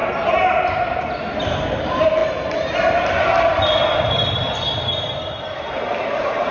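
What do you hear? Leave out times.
Basketball being dribbled on a hardwood gym floor with sneakers squeaking, under indistinct shouts and chatter from players and spectators, echoing in a large gym.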